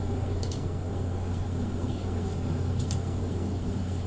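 Two computer mouse clicks, each a quick double click, one just over half a second in and another about three seconds in, over a steady low hum.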